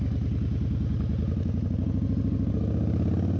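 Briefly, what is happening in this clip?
Victory Vegas V-twin motorcycle engine running through a Bassani Pro-Street turnout exhaust, pulling away under acceleration.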